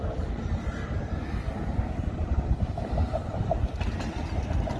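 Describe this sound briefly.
City street traffic: a steady low rumble of passing vehicles.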